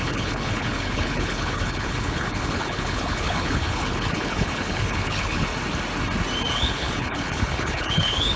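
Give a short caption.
A vehicle's engine running steadily, heard from inside the cab through an open window as a low rumble.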